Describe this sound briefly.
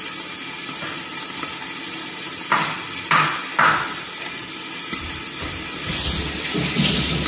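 Pork cooking in a covered frying pan, making a steady sizzling, bubbling hiss of juices under the glass lid.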